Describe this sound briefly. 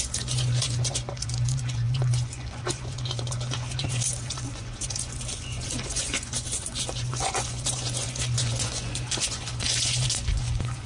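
Puppies' paws scrabbling and pattering on loose gravel, small stones crunching and scattering in quick, irregular clicks.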